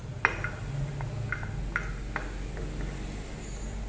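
Metal tools or parts clinking lightly about six times in the first couple of seconds, the first the loudest, over a low steady hum.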